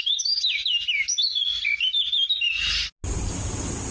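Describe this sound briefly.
A dense chorus of many birds chirping, with quick high chirps overlapping continuously.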